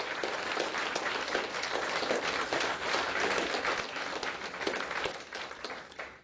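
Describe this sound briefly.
Audience applauding.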